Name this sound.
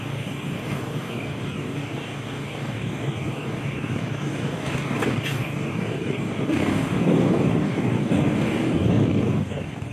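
motorcycle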